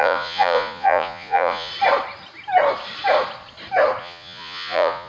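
A beagle barking over and over, about two short barks a second, each bark falling in pitch.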